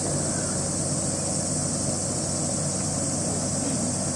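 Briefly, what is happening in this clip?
Steady high-pitched drone of a cicada chorus.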